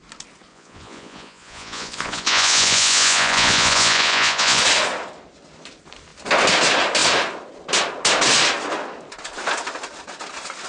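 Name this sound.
snow and wood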